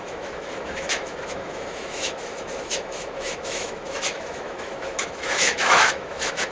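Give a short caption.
Steel trowel scraping across decorative plaster on a wall, in runs of quick strokes with pauses between.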